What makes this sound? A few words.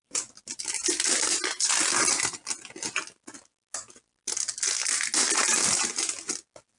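foil wrapper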